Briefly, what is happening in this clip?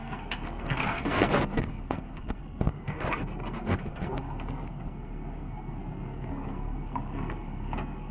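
Diesel engine of a JCB backhoe loader running as the backhoe digs.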